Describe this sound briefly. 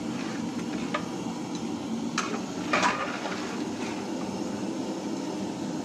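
Steady rushing of a gas burner under a large cooking pot.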